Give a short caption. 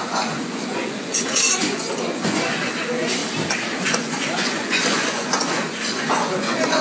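Metal spoon scraping and clinking against a stainless steel bowl while scooping liquid-nitrogen-frozen brandy sorbet.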